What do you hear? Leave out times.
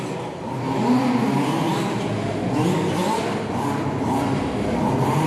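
Several radio-controlled off-road buggies racing, their motors revving up and down in overlapping, constantly shifting pitches.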